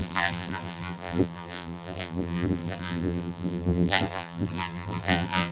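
Two dogs, a boxer and an Australian cattle dog mix, playing rough: irregular short barks and whines mixed with panting.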